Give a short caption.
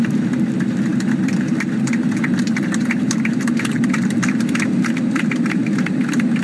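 Steady low rumble inside the cabin of a Boeing jet airliner during its landing roll on the runway, recorded at a window over the engine.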